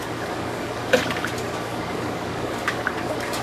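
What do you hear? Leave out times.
Wooden spoon stirring a thick coconut-and-milk mixture in an enamel pot.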